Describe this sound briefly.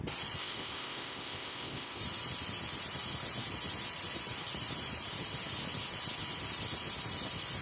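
Compressed air hissing hard from a blow gun in two long blasts.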